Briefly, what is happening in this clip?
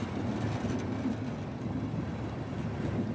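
Freight train covered hopper cars rolling past close by: steel wheels rumbling and clattering on the rails.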